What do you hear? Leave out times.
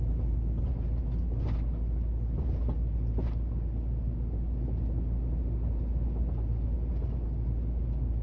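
Truck cab interior while driving at steady highway speed: a constant low engine drone and road noise.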